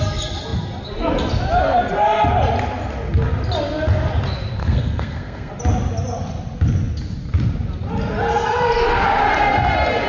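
Live sound of a basketball game in a large gym: the ball dribbled on the hardwood court, with players' voices calling out, echoing in the hall.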